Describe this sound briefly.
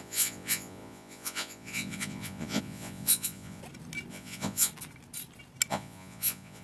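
Steel workbench caster parts and loose bolts and nuts being picked up and fitted together by hand.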